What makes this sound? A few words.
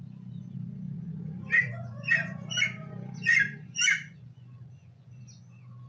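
bird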